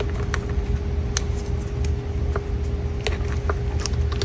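Scattered light clicks and ticks of wires and small plastic parts being handled and fitted inside the opened plastic housing of a DeWalt DCE100 cordless blower, over a faint steady hum.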